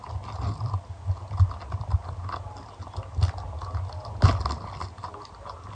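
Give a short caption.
Clear plastic wrapper of a small trading-card pack crinkling as fingers pick at it and peel it open: faint, irregular crackles.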